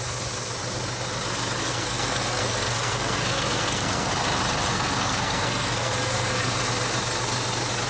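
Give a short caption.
Mitsubishi Fuso Fighter Mignon's 6D17 inline-six diesel idling steadily.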